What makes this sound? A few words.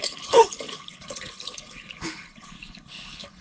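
water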